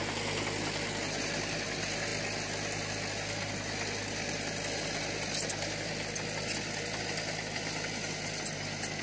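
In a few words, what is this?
bulldozer engine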